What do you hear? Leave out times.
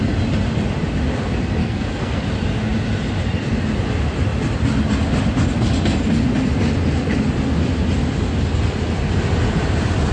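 Freight train of auto-rack cars passing at speed close by: a steady, loud rumble of steel wheels on the rails.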